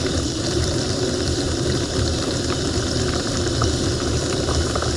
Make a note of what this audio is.
Flush refill from different place compared to the other one from my collection. Korg CM300 Mic and H6 recorder.